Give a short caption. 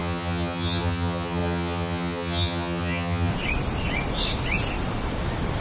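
Steady rain hiss with small birds chirping over it: short, high calls scattered through the whole stretch, sometimes in quick clusters.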